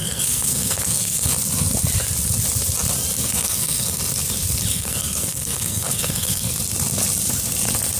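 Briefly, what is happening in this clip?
Steaks and a sausage sizzling on a perforated metal grill grate over an open wood fire, with a steady hiss and small crackles and pops from the burning wood.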